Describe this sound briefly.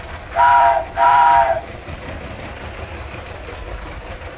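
Battery-powered Lego City passenger train running on plastic track, a steady whirring rumble of motor and wheels.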